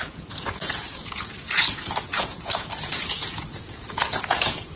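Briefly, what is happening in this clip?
Hands squeezing, pulling and kneading glossy slime, giving a run of irregular sticky snaps and crackles.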